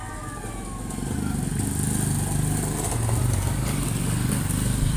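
An engine running steadily, growing louder about a second in and staying loud.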